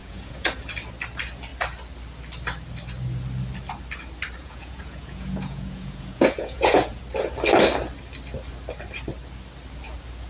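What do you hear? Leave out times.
Elmer's white glue slime, activated with Tide detergent, being squeezed and poked by hand in a plastic container: clusters of short squishy clicks and pops with quiet stretches between.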